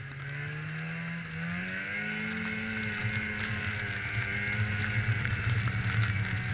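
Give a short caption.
Snowmobile engine running under way.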